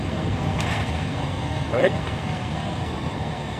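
Steady low background hum, like a motor running, with one short spoken word about two seconds in.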